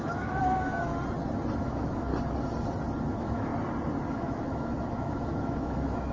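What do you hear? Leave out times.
People on a crowded dinghy shouting and screaming, with wavering, wailing voices over the steady rumble of boat engines and sea.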